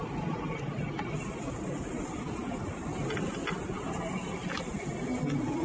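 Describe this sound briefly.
Loud, steady high-pitched hiss in the sound feed, over faint murmur of voices in the hall: an audio fault that the operators take to be coming through a live microphone.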